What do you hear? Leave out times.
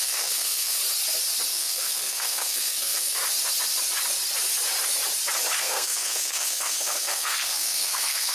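Compressed-air blow gun on an air hose blasting a jet of air over an engine bay to blow off dust. It makes a loud, steady hiss with frequent short flutters as the nozzle moves across the parts.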